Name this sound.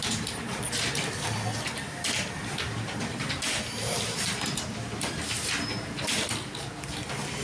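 computer keyboard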